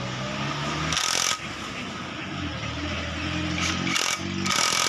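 Cordless impact driver hammering on a scooter's front brake caliper mounting bolts in three short bursts: about a second in, briefly at about four seconds, and a longer one near the end, tightening the refitted caliper.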